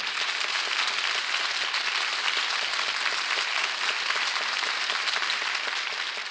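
Studio audience applauding as the orchestra's finale ends; the applause fades away near the end.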